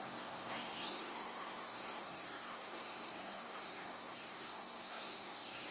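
A steady, high-pitched drone from a chorus of insects, holding an even level throughout.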